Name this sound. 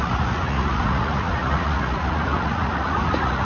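tennis racket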